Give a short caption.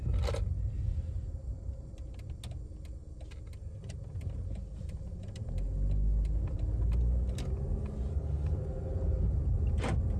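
Car engine and road noise heard from inside the cabin while driving. The low rumble grows louder as the car gets moving.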